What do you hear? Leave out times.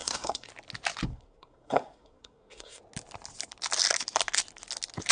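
Trading card packs pulled from a cardboard hobby box and set down on the table.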